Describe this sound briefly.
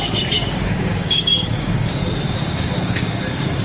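Busy street ambience: a steady low rumble of traffic under background chatter.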